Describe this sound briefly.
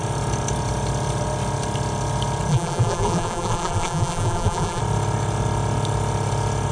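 Aicok single-serve pod coffee maker running a brew cycle: a steady low pump hum with a thin trickle of water into a ceramic mug.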